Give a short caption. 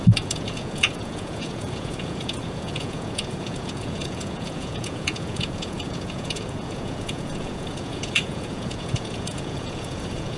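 Underwater sound of a speargun firing.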